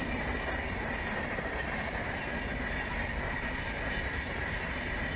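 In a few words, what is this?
train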